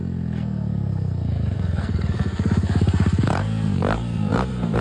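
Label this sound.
motorcycle exhaust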